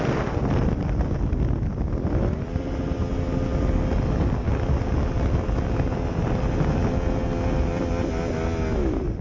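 Yamaha MT-07's parallel-twin engine running hard at high revs through a wheelie, under heavy wind buffeting on a helmet-mounted microphone. About two seconds in, the engine note climbs and is then held steady. It wavers near the end, and about nine seconds in it drops away.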